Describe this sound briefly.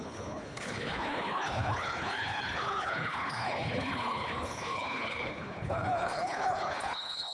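Sounds of a girls' basketball game in a school gym: a ball bouncing on the hardwood and voices of players, coaches and spectators shouting and talking throughout.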